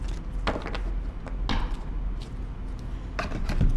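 Trading cards being handled on a tabletop: a few light, scattered taps and clicks as the stack is squared and shuffled, the sharpest one about halfway through.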